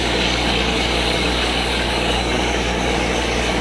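Steady low drone of an engine from the sand-dredging machinery, with the rushing of sand-and-water slurry gushing out of a discharge pipe onto the riverbank.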